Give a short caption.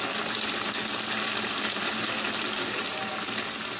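Noodles and broth simmering in a pan, bubbling and crackling with many small pops, over a steady hum.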